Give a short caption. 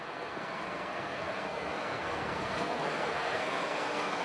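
Valtra T153 tractor's six-cylinder diesel engine pulling under load as it drags a four-furrow plough through the soil.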